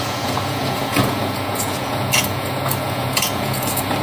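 Light, sharp clicks and taps, about one a second, as hands knead dough in an aluminium bowl, over a steady low background hum.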